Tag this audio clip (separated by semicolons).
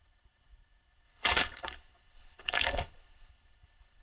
hit; throw; garbage; opening; break; bin; bottle; coke; steel; cans; smash; metal; container; noise; rubbish; crash; industrial; tin; toss; can; water; pail; field-recording; trash; empty